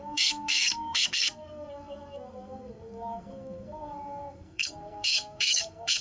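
Black francolin calling twice, each call a quick run of five harsh notes lasting about a second and a half; the second call comes about four and a half seconds in.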